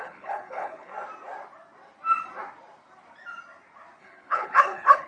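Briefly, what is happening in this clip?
Several dogs barking in the distance, in irregular flurries of short barks.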